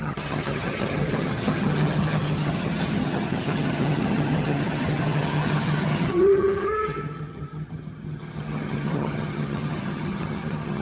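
Steam locomotive passing close by: a loud steady hiss of steam over a low rumble, cut off about six and a half seconds in by a short whistle blast that rises slightly in pitch, then quieter running as the train goes past.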